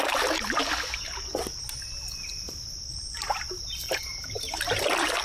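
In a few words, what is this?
kayak paddle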